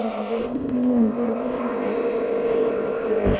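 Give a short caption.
Nissan 370Z's 3.7-litre V6 through a Tomei Ti titanium exhaust, running under way.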